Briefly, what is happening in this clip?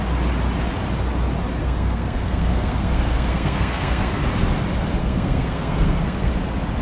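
Strong wind buffeting the microphone over the steady wash of rough, choppy sea.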